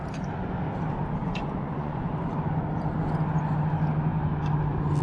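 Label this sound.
engine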